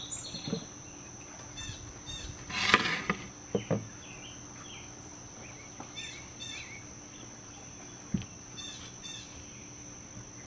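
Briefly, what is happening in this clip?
Backyard ambience: a steady high insect drone.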